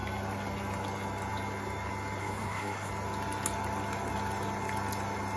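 Smeg planetary stand mixer running steadily, its wire whisk beating cream cheese, whipping cream and powdered sugar into a cream-cheese filling in a steel bowl; a constant motor hum with a faint whine. A small click about three seconds in.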